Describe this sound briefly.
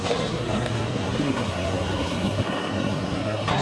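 Demolition excavator breaking apart a brick building's glass-block wall: continuous crunching, cracking and clattering of glass block, brick and concrete breaking and falling.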